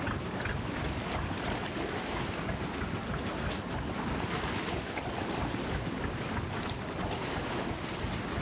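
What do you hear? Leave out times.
Steady low rumble of a canal water-taxi boat's engine running at the pier, with wind buffeting the microphone.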